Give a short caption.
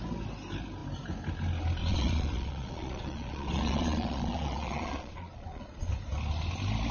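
Diesel engine of a loaded six-wheel dump truck running as it drives across loose dirt.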